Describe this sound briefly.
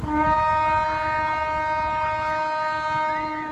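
A horn at the fairground sounds one long, steady note.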